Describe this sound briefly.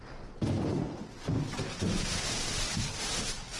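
Plastic shipping bag crinkling and rustling as a carpeted storage panel is pulled out of it.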